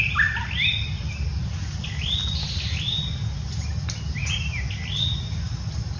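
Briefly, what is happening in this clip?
Birds chirping.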